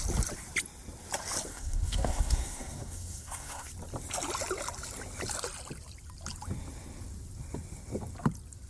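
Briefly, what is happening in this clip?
Handling noise aboard a plastic fishing kayak as a freshly caught redfish is held: scattered knocks and clicks.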